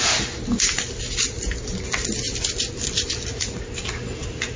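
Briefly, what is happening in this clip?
A foil seasoning packet being opened and handled, faint crinkling and rustling with a scatter of small ticks throughout.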